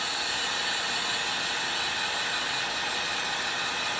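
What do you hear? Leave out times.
Electric heat gun running steadily, its fan whirring with a hiss of air, blowing hot air onto a clear plastic hose to soften it.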